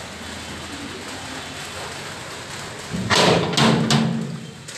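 A wooden door is pushed and knocked open about three seconds in: several loud knocks and a rattle in its frame lasting just over a second. Before that there is a steady low hiss.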